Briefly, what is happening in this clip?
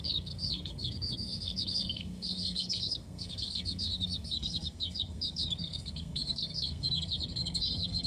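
A brood of waterfowl chicks peeping constantly in thin, high, rapid calls that slide downward and overlap.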